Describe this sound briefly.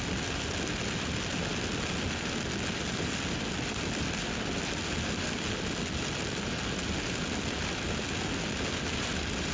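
Heavy rain drumming on a moving car's roof and windshield, together with the hiss of tyres on the flooded road, heard from inside the car. The sound is a loud, steady rush.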